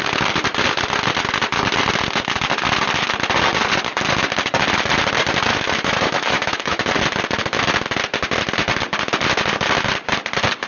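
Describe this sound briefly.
Long strings of firecrackers going off in a dense, unbroken rattle of rapid pops.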